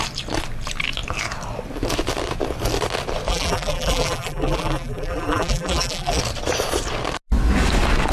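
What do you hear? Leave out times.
Close-up eating sounds of a blue jelly ring.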